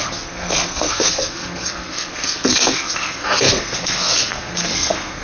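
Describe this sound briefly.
Black Labrador puppy's paws and claws clicking and pattering on a wooden floor.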